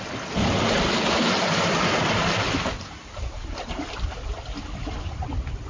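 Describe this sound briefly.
Seawater washing and lapping against shore rocks.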